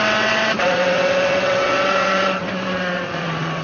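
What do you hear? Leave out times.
Spec Racer Ford's four-cylinder engine at racing speed, heard from the open cockpit: the engine note rises under full throttle with sudden drops at upshifts.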